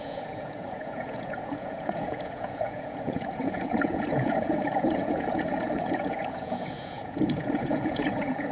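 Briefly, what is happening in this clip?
Scuba diver breathing through a regulator underwater.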